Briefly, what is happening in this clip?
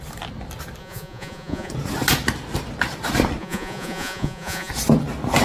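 Handling noise of a nylon tote bag being packed.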